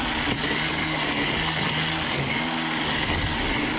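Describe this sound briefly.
DEWALT DCST922B 20V cordless string trimmer running at full trigger on its low speed, its line whipping through weeds. The motor whine wavers up and down as the line meets the growth.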